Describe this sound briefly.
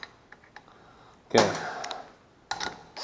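Cordless drill with a socket driving the oil pan bolts of a Honda GXV160 engine home in about six short runs, its motor whine sliding in pitch as each bolt runs down and seats.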